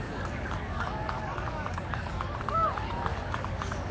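Indistinct background voices of people talking, with quick repeated ticking sounds through most of it.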